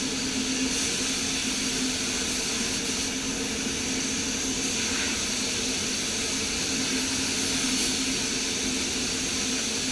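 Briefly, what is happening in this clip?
Air spray gun hissing as it sprays paint onto a car panel, over the steady hum of a paint spray booth's ventilation fans.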